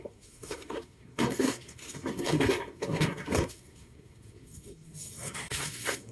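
A person moving about a small room and handling things: scattered rustles and knocks, with the loudest sharp knocks about one and a half seconds in and again about three and a half seconds in, and lighter rustling and clicks near the end.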